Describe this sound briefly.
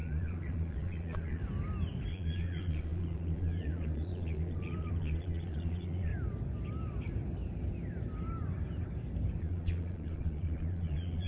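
Birds calling with many short, repeated up-and-down whistled notes, over a steady high-pitched insect drone and a low background rumble.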